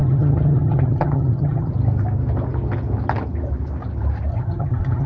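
A steady low motor hum, with a few sharp clicks of a clear plastic blister tray as headset earbuds are pulled out of it.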